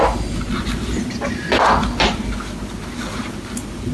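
Handling noises from a travel crib being assembled: three short scuffs and rustles of the crib's mesh fabric and frame as the mattress pad's loops are worked onto their hooks, the loudest a little under two seconds in.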